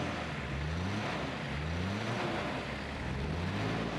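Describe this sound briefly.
Off-road 4x4's engine working through deep mud, holding a steady drone at constant revs for long stretches.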